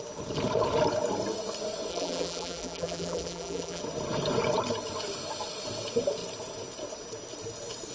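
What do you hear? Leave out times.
Scuba diver's regulator breathing heard underwater.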